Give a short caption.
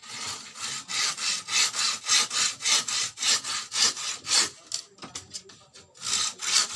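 Hand saw cutting through bamboo.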